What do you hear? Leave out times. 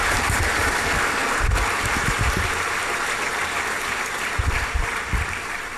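Audience applauding, the clapping slowly dying away.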